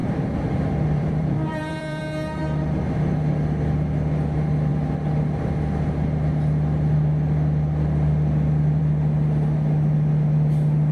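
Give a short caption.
CC201 diesel-electric locomotive engine running with a loud, steady low hum.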